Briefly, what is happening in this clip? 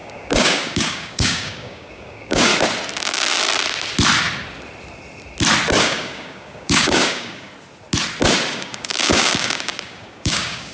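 Consumer fireworks cake firing a rapid barrage.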